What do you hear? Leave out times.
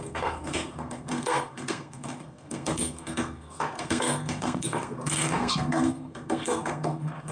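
Irregular metallic clicks and taps of a socket wrench on the camshaft-cap bolts of a Honda CBR250 MC22 four-cylinder cylinder head, as the bolts are fitted and tightened.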